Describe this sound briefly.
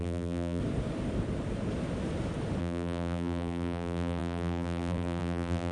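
Whitewater of a steep creek rushing steadily: a loud, continuous wash of water noise.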